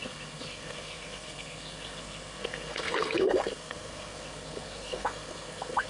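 Water splashing and pouring in a short burst about two and a half seconds in, over a quiet outdoor background.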